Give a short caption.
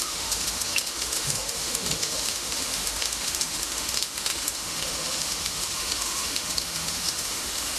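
Potato fries sizzling in a small frying pan heated by a bed of burning matchsticks: a steady hiss dotted with fine crackles.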